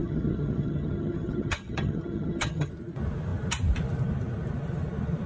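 Portable butane gas grill's ignition knob being turned, its igniter clicking sharply three times about a second apart, over a steady low hum.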